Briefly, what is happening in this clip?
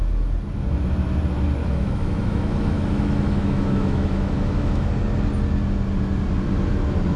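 Inside a 2004 Gillig Advantage transit bus under way.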